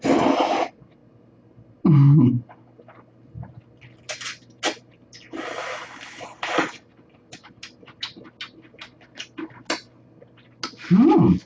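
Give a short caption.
A person slurping cold soy-milk noodles in several long, noisy slurps, with wet chewing and lip-smacking clicks between them.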